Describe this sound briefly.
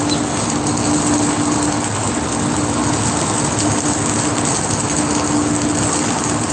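Slices of meat sizzling on a hot electric griddle: a steady hiss, with a low hum that comes and goes.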